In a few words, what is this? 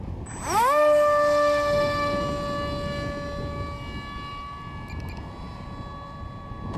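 RC plane motor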